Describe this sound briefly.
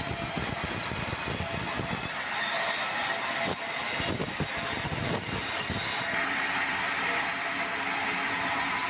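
A band sawmill running and cutting a red meranti log.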